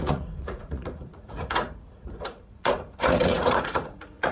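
Irregular knocks, clicks and rattles of handling, with a louder burst of noise about three seconds in and a shorter one near the end.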